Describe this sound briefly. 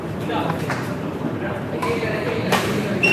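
Badminton rally: rackets striking the shuttlecock with sharp cracks.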